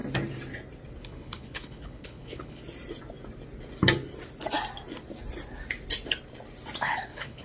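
Crunchy cereal being chewed close to the microphone: quiet mouth sounds with a handful of short, sharp crunches and clicks scattered through.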